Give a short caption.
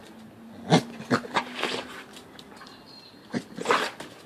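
Staffordshire bull terriers making short vocal noises.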